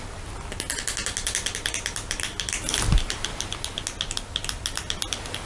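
Light, sharp taps and clicks on a plastic eyeshadow compact, several a second and irregular, starting about half a second in and stopping shortly before the end. There is a brief soft rustle at the start and one dull low thump about two and a half seconds in.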